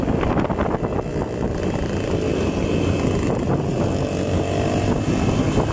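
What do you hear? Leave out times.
Motorcycle being ridden along a road, its engine running under a loud rush of wind on the microphone.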